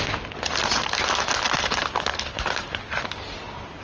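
Light crinkling and crackling of something small being handled in the hands, a quick run of crackles for about two seconds that then dies away.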